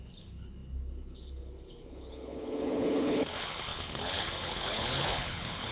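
A harsh motor buzz builds up, then about halfway through turns into a louder rasping run with rising and falling revs, over a low drone.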